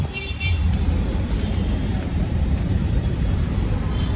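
Street traffic noise: a steady low rumble of passing cars, with brief faint high tones about half a second in and again near the end.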